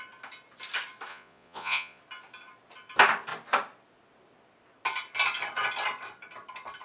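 Ice cubes cracked out of an ice cube tray and dropped into a glass jar of sweetened tea: a string of sharp clinks and knocks, the loudest about three seconds in. A denser run of clinking follows near the end as the ice is worked around inside the jar.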